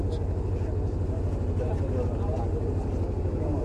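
Steady low mechanical drone, like an engine or generator running, under faint voices of the crowd.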